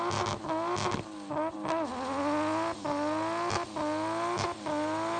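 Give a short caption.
Car engine held at high revs during a burnout, rear tyres spinning in clouds of smoke.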